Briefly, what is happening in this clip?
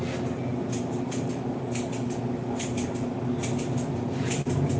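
Barber's scissors snipping hair in quick runs of sharp clicks, over a steady low electric hum.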